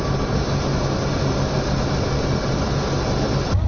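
Steady cabin noise of an aircraft in flight heard from the cockpit: an even hiss of engines and airflow over a low hum. It cuts off abruptly near the end.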